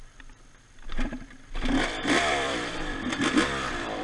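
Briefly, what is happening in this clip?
Yamaha Blaster ATV's 195 cc single-cylinder two-stroke engine idling low.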